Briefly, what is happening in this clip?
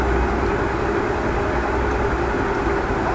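Steady background hum and hiss with a faint constant tone, unchanging throughout.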